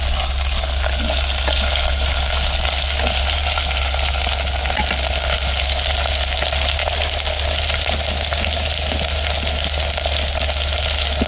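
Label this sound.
frying food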